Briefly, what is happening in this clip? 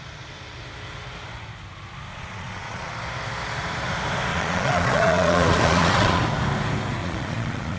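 Nissan Patrol's RD28 2.8-litre straight-six diesel engine running and revving as the SUV drifts through snow. It fades as the vehicle moves far off.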